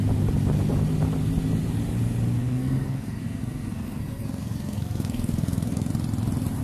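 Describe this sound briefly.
Tuk-tuk (auto rickshaw) engine running while the vehicle drives in traffic, with road noise.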